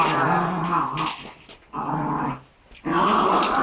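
A small dog growling in long, low grumbles: one of nearly two seconds, a short one in the middle, and another starting near the end.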